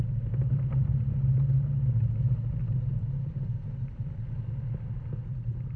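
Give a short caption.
Side-by-side UTV engine running at low speed as the machine rolls across gravel, with stones crunching and ticking under the tyres.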